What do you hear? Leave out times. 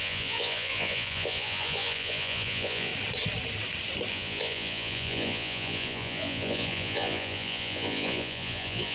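Local spinach, onion and chilli sizzling in hot oil as they are stir-fried in a metal wok. A wooden spatula scrapes and knocks against the pan in irregular strokes.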